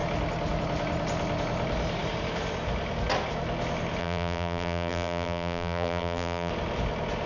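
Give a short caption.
Yanmar SV40 mini excavator's diesel engine running steadily with a steady whine over it while the new hydraulic thumb is cycled to push air out of its lines.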